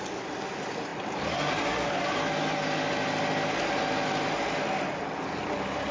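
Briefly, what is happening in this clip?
Toyota 8FDF18 forklift's diesel engine running as the truck is driven around.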